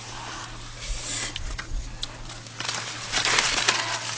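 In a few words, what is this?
leaves rustling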